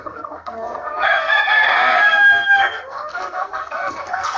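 A gamecock crowing once, starting about a second in and holding for nearly two seconds, its pitch sinking slightly toward the end.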